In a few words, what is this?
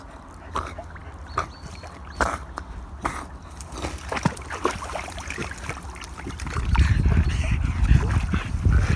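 dog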